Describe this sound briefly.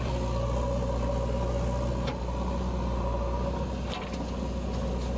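JCB 3DX backhoe loader's diesel engine running steadily while it works its backhoe, digging mud and dumping it into a tractor trolley.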